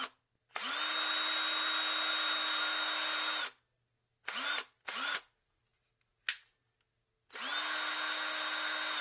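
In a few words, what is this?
cordless drill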